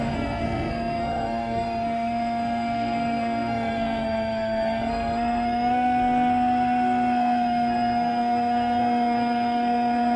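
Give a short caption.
Electric motor and propeller of a fixed-wing drone running steadily in flight, a loud even whine-hum.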